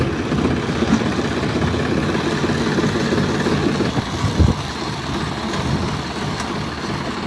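Engine idling steadily with a low, even pulsing, and a single thump about four and a half seconds in.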